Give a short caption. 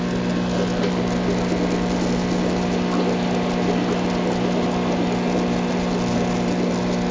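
Steady hum of an aquarium air pump with the soft bubbling of the box filter it drives.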